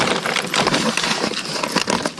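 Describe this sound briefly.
Irregular light knocks, taps and rustling as things are handled on a boat's floor, with no steady sound underneath.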